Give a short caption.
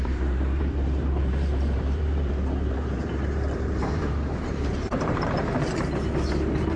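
A heavy machine's engine running steadily with a deep, even hum.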